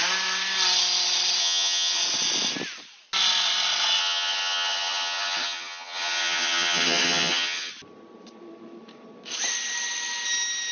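Corded jigsaw cutting a red oak board: a running motor whine with the blade rasping through the wood, in two long runs broken by a brief stop about three seconds in, ending about eight seconds in. A second and a half later a compact trim router starts up and runs with a steady high whine.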